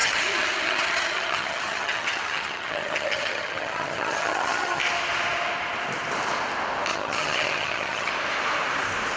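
Live ice hockey play in an arena: skates scraping on the ice over a steady hiss, with several sharp clacks of stick on puck or puck on boards, and faint distant shouts from players.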